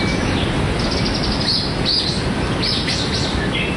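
Bonin white-eyes at the nest giving short, high chirps, several in a row, over a steady low background noise.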